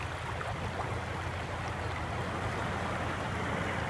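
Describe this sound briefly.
Shallow river water rippling over pebbles where it runs into the sea, with ocean surf washing behind it.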